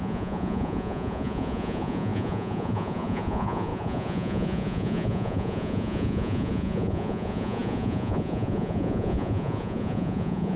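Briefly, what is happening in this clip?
Sailboat's auxiliary engine running steadily under power.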